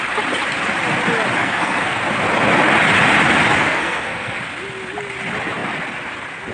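Small sea waves breaking and washing up a sand-and-pebble beach. The surf swells to its loudest about three seconds in, then draws back.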